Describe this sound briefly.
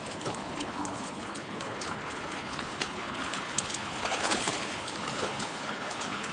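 Feral pigeons feeding, with cooing and short pecking clicks.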